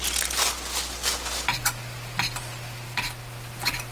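Crinkly rustling of foil baking cups as food is pressed into a lunchbox. Then a kitchen knife slices through a roll onto a wooden cutting board, giving four sharp knocks spaced about half a second to a second apart.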